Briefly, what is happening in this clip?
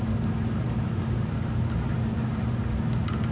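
Steady hum of running workshop machinery, with a couple of faint light metallic clicks as a hex nut is handled and tried on a freshly cut lathe thread.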